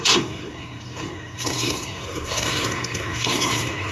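Jets of milk squirting into a partly filled steel bucket as a water buffalo is milked by hand, starting about one and a half seconds in and coming in quick pulses. A single sharp knock, the loudest sound, comes about a third of a second in.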